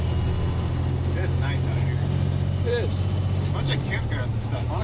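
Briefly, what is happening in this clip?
Heavy wrecker truck's diesel engine pulling up a steep, winding grade, heard from inside the cab.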